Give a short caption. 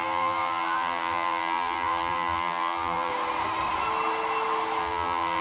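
Hand-held hair dryer blowing steadily.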